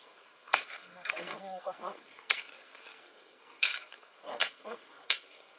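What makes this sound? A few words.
hand tool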